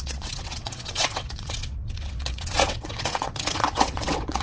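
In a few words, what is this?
card pack wrapper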